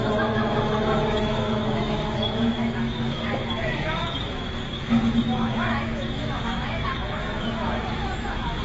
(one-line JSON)
{"title": "Huaxi St., 萬華區, Taipei City - Traditional temple festivals", "date": "2012-12-04 16:20:00", "latitude": "25.04", "longitude": "121.50", "altitude": "13", "timezone": "Asia/Taipei"}